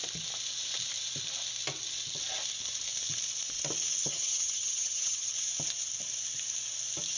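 Sliced onions, green chillies, ginger and garlic sizzling steadily in hot oil in a non-stick pan as they sauté, stirred with a wooden spatula that knocks and scrapes against the pan every second or two. The sound breaks off for a moment near the end.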